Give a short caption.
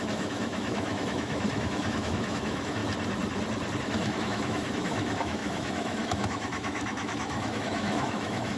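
7¼-inch gauge electric miniature locomotive running along the track: a steady rumble with a fast, even clatter of its running gear and wheels on the rails.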